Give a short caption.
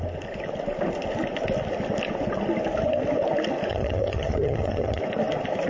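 Underwater sound picked up by a camera submerged in open water.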